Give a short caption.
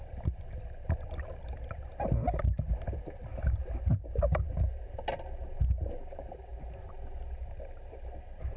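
Muffled underwater sound picked up by an action camera dipped over the side of a boat: a low rumbling wash of moving water with a steady muffled hum.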